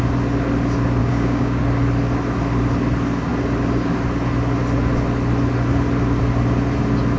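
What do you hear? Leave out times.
Steady low mechanical hum over a soft hiss.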